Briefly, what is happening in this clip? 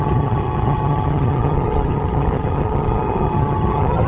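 The electric motor and propeller of an E-flite Apprentice S 15e RC plane whine in flight over heavy wind rush on a camera strapped under the fuselage.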